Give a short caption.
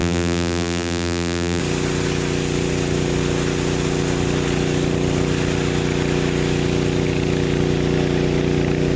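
Four-jet pressure-wash water broom spraying a concrete sidewalk: a steady hiss of high-pressure water jets over the pressure washer's engine running at a constant speed.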